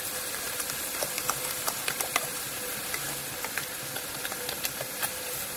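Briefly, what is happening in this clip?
Steady watery hiss of floodwater, with scattered small splashes and clicks.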